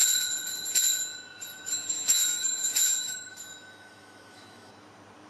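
Altar bells shaken in a series of rings at the elevation of the chalice, marking the consecration of the wine. A fresh shake comes about every second, and the ringing dies away about three and a half seconds in.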